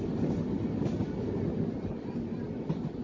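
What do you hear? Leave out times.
A MEMU electric passenger train running at speed, heard from its open doorway: a loud, steady rumble of wheels on the rails, with a couple of faint clicks.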